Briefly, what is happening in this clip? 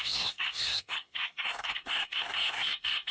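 Red-whiskered bulbuls calling in a fight: a loud, dense, fast chatter of overlapping calls with wavering high notes, broken by frequent brief pauses.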